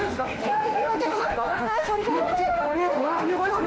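Several people talking over one another at once, agitated overlapping voices.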